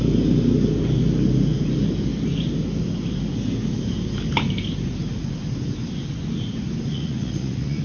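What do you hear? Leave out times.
Outdoor riverbank ambience: a steady low rumble under the chirping of small birds.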